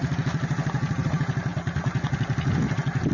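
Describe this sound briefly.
A small single-cylinder motorcycle engine runs steadily at low speed while the bike tows a wooden hoe through loose field soil.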